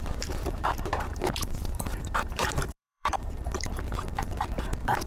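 Close-miked eating sounds: chewing of spicy soft-tofu ramen with irregular small clicks from a wooden spoon against the container. The sound drops out suddenly for a moment a little past halfway.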